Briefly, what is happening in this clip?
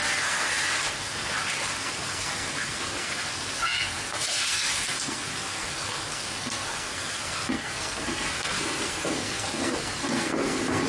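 Sliced jengkol dropped into hot oil in a wok, the oil sizzling loudly at once.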